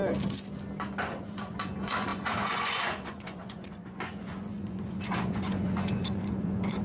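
Heavy steel crane lifting chain and shackles clinking and clanking as they are handled, with a rattle about two and a half seconds in and a run of quick clinks in the second half, over a steady low hum.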